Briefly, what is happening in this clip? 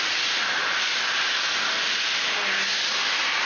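A steady, loud hiss of noise with no distinct events.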